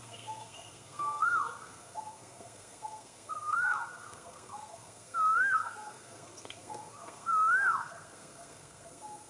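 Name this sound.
animal call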